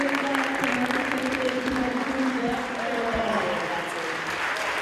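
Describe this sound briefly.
A large theatre audience applauding.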